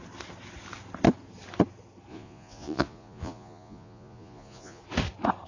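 Handling noise on a hand-held camera: a handful of scattered knocks and rubs, over a low steady hum.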